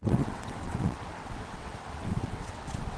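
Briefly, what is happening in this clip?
Wind on the microphone outdoors.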